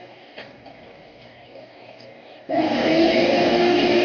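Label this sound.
vacuum cleaner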